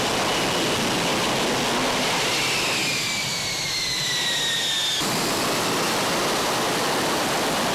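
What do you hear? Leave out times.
F-35B Lightning II in vertical-lift flight, its F135 jet engine and shaft-driven lift fan running: a loud, steady rush of jet noise.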